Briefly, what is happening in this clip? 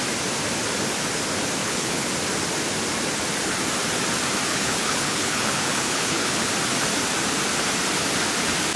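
Waterfall cascading over rock ledges: a steady, unbroken rush of falling water.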